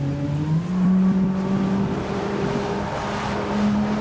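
Outboard motor on a small fishing boat running under way. Its engine note steps up in pitch about a second in and then climbs slowly, over a steady rush of wind and water.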